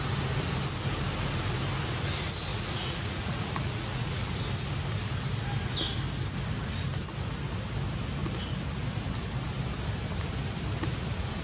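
A bird singing a quick run of high chirps and down-slurred whistles that stops about eight seconds in, over a steady low rumble.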